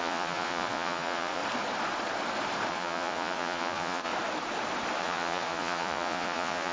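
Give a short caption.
Shallow rocky mountain creek rushing over stones and small riffles, a steady, even rush of water.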